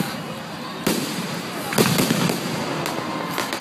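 Fireworks bursting overhead: a sharp bang about a second in, three more in quick succession around two seconds, another a little after three seconds, then a rapid run of smaller pops near the end.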